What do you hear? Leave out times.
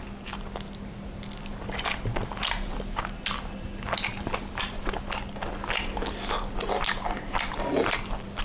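Close-miked mukbang eating sounds: a steady run of crunchy bites and chewing, many short sharp crunches.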